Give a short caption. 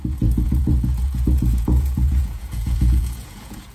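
Beaten-egg omelette sizzling faintly in a nonstick frying pan while a spatula scrapes and taps against the pan, with a handful of sharp knocks spread through.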